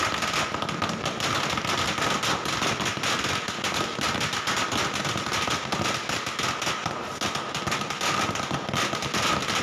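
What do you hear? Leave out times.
A long string of firecrackers going off in a dense, unbroken run of rapid cracks, loud throughout.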